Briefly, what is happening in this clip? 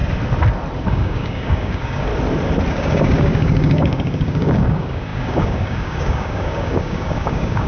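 Wind buffeting the microphone over the running engine of a moving motor scooter, with street traffic around it.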